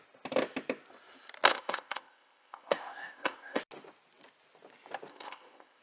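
Irregular small metallic clicks and taps of a long-reach socket and flange nut being worked onto a spoiler bolt through the roof headlining.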